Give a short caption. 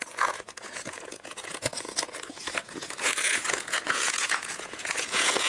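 A cardboard Mini GT box pried open with a thin metal tool.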